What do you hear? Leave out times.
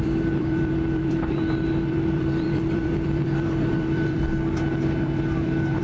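Steady cabin noise inside a Boeing 737-800 taxiing after landing, with its CFM56-7B engines at idle: a constant low rumble with a steady two-tone hum.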